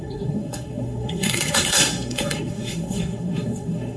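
A metal spoon clinking and scraping against an aluminium wok while a dollop of butter is knocked off it into the heated pan, with two sharp clinks about two seconds in. A steady low hum runs underneath.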